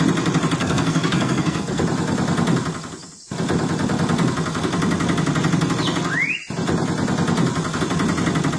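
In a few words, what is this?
motor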